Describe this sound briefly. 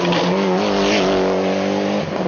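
Turbocharged four-cylinder Group A rally cars passing one after another through tarmac corners, engines revving hard and falling off again with each gear change and lift, and tyres squealing as the cars slide.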